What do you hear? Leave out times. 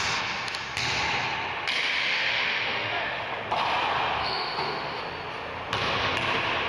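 Basketball bouncing and thudding on a hardwood gym floor during play: irregular, sharp impacts that echo through a large, hard-walled gym.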